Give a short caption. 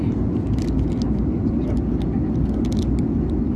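Steady low rushing cabin noise of an Airbus A330 airliner, even in level throughout.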